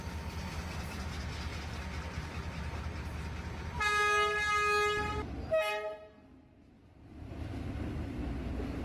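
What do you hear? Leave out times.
Model trains running on track with a steady rumbling clatter.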